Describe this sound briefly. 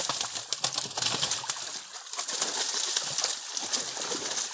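Many large fish thrashing and flapping in a seine net drawn into shallow water, sending up repeated irregular splashes as they are scooped into a sack.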